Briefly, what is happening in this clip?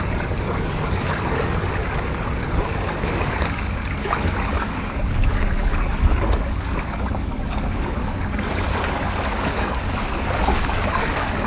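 Small waves washing steadily on the shore, with wind rumbling on the microphone.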